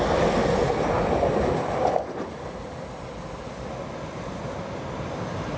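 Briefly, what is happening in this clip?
Electric commuter train accelerating past, the whine of its VVVF inverter motors rising slowly in pitch over the running noise of wheels on rail.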